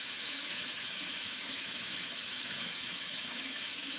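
Kitchen faucet running a steady stream into a stainless steel sink, splashing over a cellulose sponge cloth as it is wetted and rinsed under the water.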